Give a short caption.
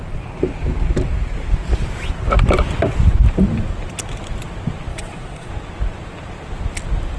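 Scattered light clicks, rattles and knocks of fishing tackle being handled in a small fibreglass boat.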